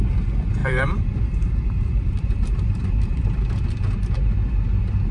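Steady low rumble of a moving car heard inside its cabin, with a brief spoken word about half a second in.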